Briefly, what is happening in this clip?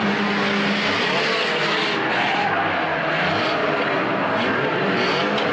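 Several banger racing car engines running and revving together, their pitches rising and falling as the pack circuits the shale oval.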